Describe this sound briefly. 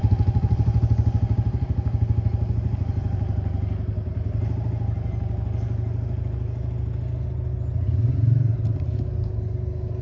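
Royal Enfield motorcycle engine pulling away, its steady exhaust beat fading as the bike rides off into the distance.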